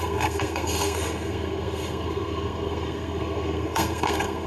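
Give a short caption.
Metal tongs clinking and scraping against a stainless steel idli plate as steamed idlis are lifted out.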